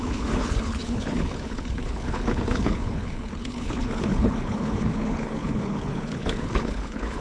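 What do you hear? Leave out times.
Mountain bike riding down a dirt singletrack: a steady rumble of tyres and wind on the microphone, with constant rattles and clicks from the bike over roots and rocks.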